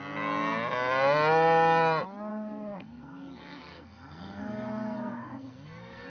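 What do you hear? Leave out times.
Herd of beef cows with young calves mooing.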